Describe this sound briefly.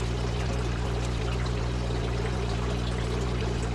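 Water trickling steadily through an aquaponics system, over a low steady hum. A few short clicks break through.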